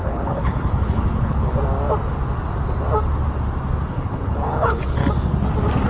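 Geese honking a few times, short calls a second or so apart, the loudest about four and a half seconds in, over a steady low rumble.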